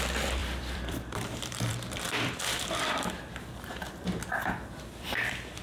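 Plastic zip bags crinkling as they are handled and moved about on a desk, with a few sharp taps, the loudest about two and five seconds in.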